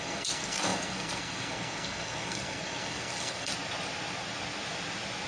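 Steady airflow hiss of a biosafety cabinet's blower, with two short crackles about half a second and a second in as a sterile pipette's plastic wrapper is peeled open, and a small click near four seconds.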